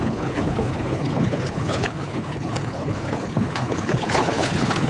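Schools of redfish splashing and churning at the surface of choppy water: many small, scattered splashes over a steady wash, with a steady low rumble underneath.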